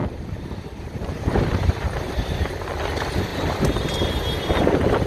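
Semi-truck cab fire burning, a steady low roar with scattered pops and crackles.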